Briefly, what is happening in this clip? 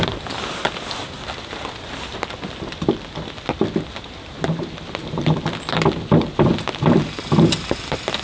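Light clinks, taps and rustling of camp cooking gear and a plastic bag being handled on a pickup tailgate while coffee is made.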